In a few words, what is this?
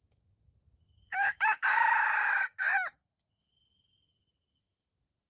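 rooster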